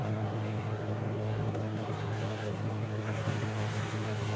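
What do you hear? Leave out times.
A steady low engine drone from the passing container ship and its escorting tugboats carries across the harbour water.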